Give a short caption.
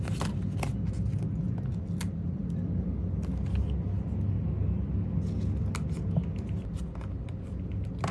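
Close-up journaling sounds: stickers peeled and pressed onto paper journal pages with tweezers, with light taps and clicks, paper rustling and rubbing, over a steady low hum.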